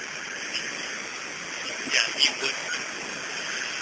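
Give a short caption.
Steady rushing noise of a small airplane in flight, heard through the caller's phone line.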